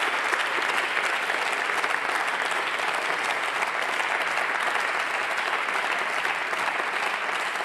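Applause from members of parliament in a large debating chamber, many hands clapping together in a steady wash that eases slightly near the end.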